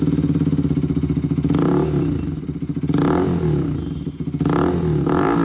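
Bajaj Pulsar RS200's single-cylinder engine idling loudly through an aftermarket slip-on exhaust can, with the catalytic converter replaced by a bend pipe. It is blipped up in revs about five times and drops back to idle each time.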